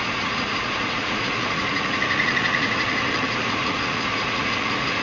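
Metal lathe running with its chuck spinning a stainless steel rod as the tool faces off the rough, band-sawn end: a steady motor and gear hum under the noise of the cut. A brief pulsing high-pitched tone comes in about two seconds in.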